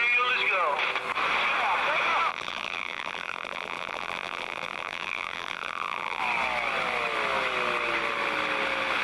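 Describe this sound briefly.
CB radio on sideband receiving skip: a steady rush of static with faint, garbled distant voices.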